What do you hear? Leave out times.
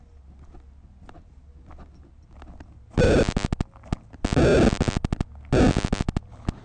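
Footsteps crunching on a gravel path.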